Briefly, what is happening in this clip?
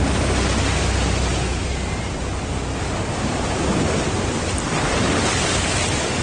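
Rough sea at high tide: waves breaking and surf washing over rocks and sand.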